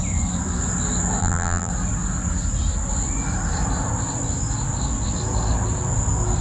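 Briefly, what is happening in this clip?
Insects shrilling in one steady high tone throughout, over a low rumble.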